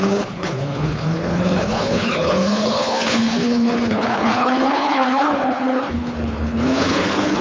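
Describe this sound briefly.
Rally and sports car engines revving and accelerating past one after another, the note climbing and dropping back with each gear change. There are several such runs.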